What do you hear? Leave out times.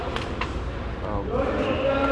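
Indistinct background voices in a large public hall, over a steady low rumble of room noise.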